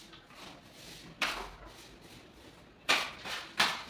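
Three short, sharp strokes of a hand tool against a gypsum false ceiling: one about one and a half seconds in, then two close together near the end.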